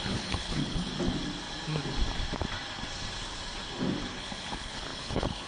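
Handling noise of a microphone being adjusted on a metal gooseneck stand: irregular bumps, rubbing and a few sharp clicks, the loudest near the end. A steady background hum runs underneath.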